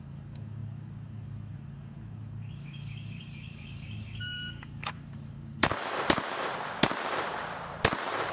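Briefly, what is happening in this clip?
A shot timer beeps.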